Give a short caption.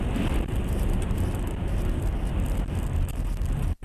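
A car driving through hurricane-force wind, heard from inside: a loud, steady low rumble of engine, road and wind noise.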